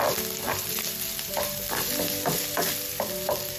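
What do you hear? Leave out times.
Ground meat and diced onions sizzling in a nonstick frying pan, with a steady hiss. A spatula scrapes and taps against the pan as the mixture is stirred.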